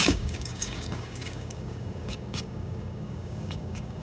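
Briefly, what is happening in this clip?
Cats scuffling under and against a fabric curtain on a rubber floor mat: rustling and clattering.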